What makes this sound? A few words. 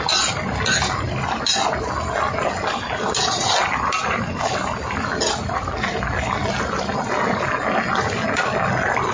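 spoon stirring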